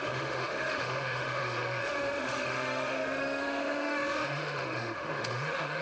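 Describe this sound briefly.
Citroen C2 rally car's engine at full effort, heard from inside the cabin, its pitch climbing and dropping again and again as the car is driven flat out.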